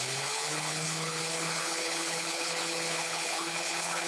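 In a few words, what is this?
orbital sander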